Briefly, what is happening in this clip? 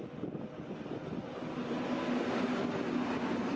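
A Rhätische Bahn Ge 4/4 II electric locomotive and its train of coaches rolling past on departure.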